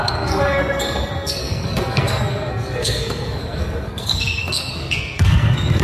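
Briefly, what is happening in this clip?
Basketball bouncing on a hardwood gym floor during a game, with repeated sharp thuds and short high sneaker squeaks, echoing in a large hall. Players' voices call out at times.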